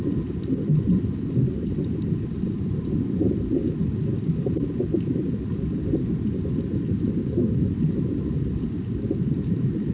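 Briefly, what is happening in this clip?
Steady, muffled low rumble of underwater ambience, a dull wash with no distinct events.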